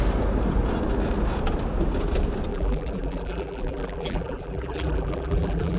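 Steady engine and road noise heard from inside a car driving at low speed, with a few light ticks.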